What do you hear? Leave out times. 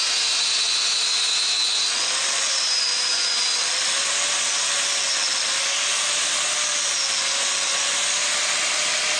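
Electric angle grinder running with its cutting disc biting into rubber and plastic hose. The motor's whine dips in pitch each time the disc loads up in the cut and rises again as it frees, several times over.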